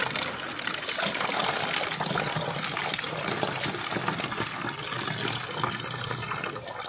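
Coconut water being poured from a bowl into a plastic bottle: a steady stream of liquid filling the bottle, which stops at the end.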